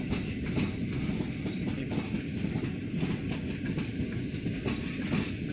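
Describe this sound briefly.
PKP Intercity passenger coaches rolling past close by: a steady rumble of steel wheels on rail.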